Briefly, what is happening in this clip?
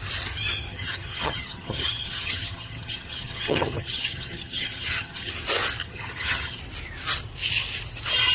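Scattered rustles, small scrapes and clicks of macaques moving on dry leaf litter, over a steady low rumble.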